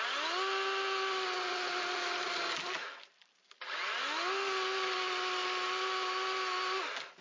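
DeWalt DCCS620 20V cordless chainsaw run twice while cutting into a leaning fallen trunk. Each run spins up over about half a second to a steady electric whine, holds for about three seconds, then winds down, with a short pause between the two runs.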